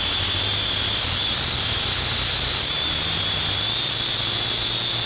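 U818A-1 quadcopter's motors and propellers running in flight, a loud steady high whine that wavers slightly in pitch, heard close up through the drone's own camera microphone.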